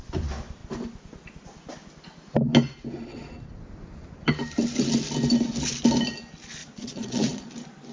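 Crockery handling: a ceramic bowl knocks down onto a wooden board about two and a half seconds in, with light clinks and a crisp rustling as battered calamari rings are moved into it by hand.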